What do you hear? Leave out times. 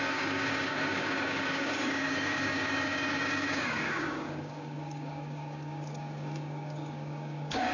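Metal lathe running steadily as it turns a metal part under cutting fluid, its motor and drive giving a steady whine.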